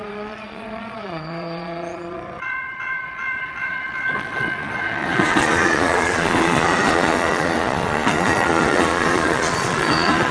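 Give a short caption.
Electric multiple-unit commuter train.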